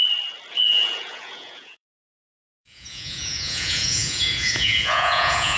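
A bird calling faintly: three short high notes in the first second. Then a sudden silence, and faint noise that swells near the end.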